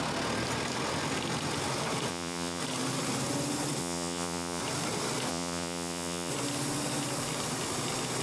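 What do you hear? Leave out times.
Detroit Diesel Series 50 engine of a Nova RTS city bus, heard from inside the bus as it rides in traffic.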